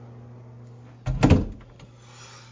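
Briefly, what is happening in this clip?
A bathroom door being unlatched and opened, with small clicks, over a steady low hum.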